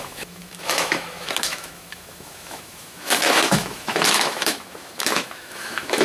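A plastic packet crinkling and rustling as it is grabbed and handled, in irregular crackly bursts that come thickest in the middle.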